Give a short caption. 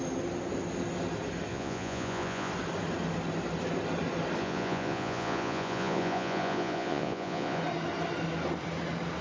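Freight train passing close by.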